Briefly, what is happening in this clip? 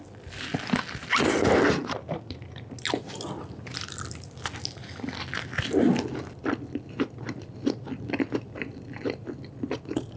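Close-miked bites into a McDonald's crispy breaded chicken burger and chewing, with crackly crunches from the fried coating.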